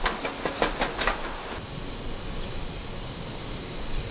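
A quick run of metal clinks and clanks as a steel grill grate is set down on a folding steel fire pit. About two seconds in, this gives way to the steady rushing hiss of a gas camping burner running under a pot.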